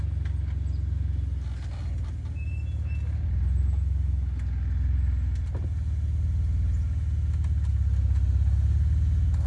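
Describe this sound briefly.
Lifted Jeep Wrangler's engine running at low revs as it crawls over rocks.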